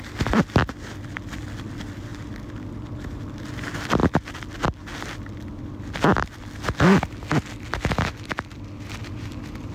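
Handling noise on a phone's microphone held close: irregular taps, clicks and crackles over a steady hum, with a few short murmured sounds.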